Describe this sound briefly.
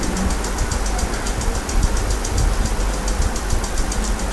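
Steady low background hum with faint, evenly spaced ticking; no speech.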